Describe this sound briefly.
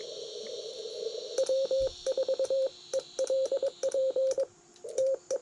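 Morse code (CW) from a ham radio transceiver on the 40 m band: a single mid-pitched tone keyed on and off in dots and dashes over receiver hiss.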